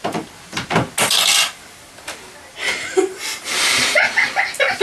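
Bedding and a pillow rustling in short noisy bursts, then a woman breaking into stifled laughter near the end.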